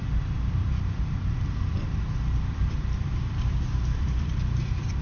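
Steady, uneven low rumble with outdoor background noise, and no distinct single event.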